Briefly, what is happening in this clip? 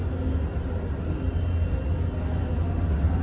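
Mongrain hydraulic elevator car travelling upward, with a steady low rumble.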